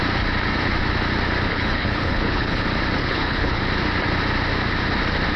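Steady rush of water pouring over a dam spillway: an even, unbroken hiss that holds one level throughout.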